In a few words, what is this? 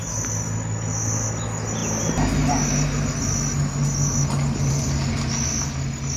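insect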